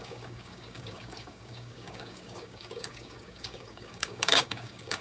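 A few short crinkles of plastic craft transfer sheets being handled, the loudest one near the end.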